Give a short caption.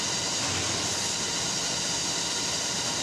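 Carding machine and the surrounding spinning-mill machinery running steadily: a constant loud mechanical hiss with several fixed high whining tones, not changing in speed.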